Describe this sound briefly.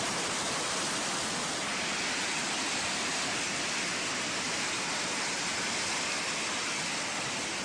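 A muddy flash-flood torrent rushing past, heard as a loud, steady roar of water.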